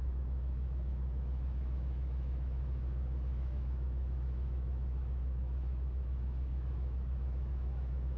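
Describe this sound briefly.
Boat engine droning steadily, heard from on board, a constant low hum with a hiss of wind and water over it.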